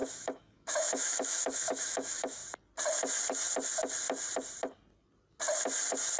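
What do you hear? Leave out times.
Knife chopping rapidly on a wooden cutting board.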